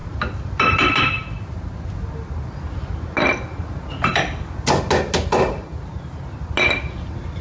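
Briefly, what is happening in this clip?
Sharp metal clinks and taps with a short ring as the old front brake pads of a Nissan Almera are worked out of the caliper carrier, the steel pad backing plates knocking against the bracket and each other. The clinks come in scattered clusters.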